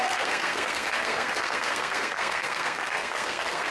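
Audience applauding, a dense patter of many hands clapping that slowly eases off toward the end.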